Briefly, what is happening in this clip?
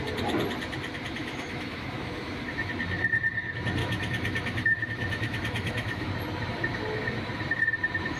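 CNC lathe running with its chuck spinning while a boring bar cuts the chuck jaws, with coolant spraying. A steady machine hum becomes louder.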